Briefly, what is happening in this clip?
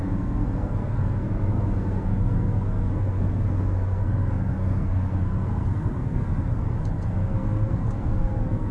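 Cabin sound of a 2022 Infiniti QX55 driving on the road: the 2.0-litre variable-compression turbo four-cylinder hums steadily over tyre and road noise at about 55 mph.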